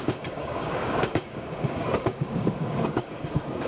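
Heritage railway carriage rolling along jointed track: its wheels click over the rail joints in quick pairs about once a second, over a steady rumble of the train running.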